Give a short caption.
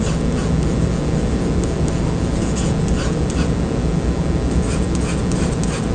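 Pencil scratching on drawing paper in runs of short, quick strokes with brief pauses. A steady low hum sits underneath.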